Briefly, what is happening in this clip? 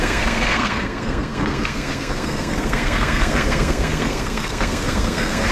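Trek Fuel EX 8 mountain bike rolling along a dirt trail: steady tyre noise and rattling of the bike under a low rumble of wind buffeting the GoPro's microphone, with a few small clicks and knocks.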